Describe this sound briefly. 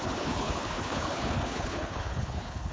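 Surf breaking and washing up a sandy beach, with wind buffeting the microphone.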